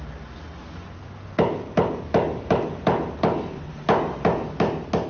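A hammer beating a freshly stitched white leather sliotar (hurling ball) against a wooden block. The blows start about one and a half seconds in and come evenly, about three a second. The hammering rounds the seams and sets the stitches.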